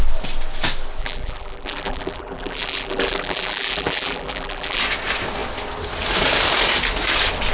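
Someone rummaging off to the side for bags of candy: scattered knocks and clicks with bursts of plastic packaging rustling.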